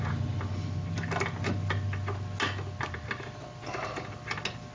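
Small irregular metallic clicks and taps from handling a brass clock plate and its clamps on a rebushing machine, with one sharper click about two and a half seconds in. A low steady hum runs underneath and stops about three seconds in.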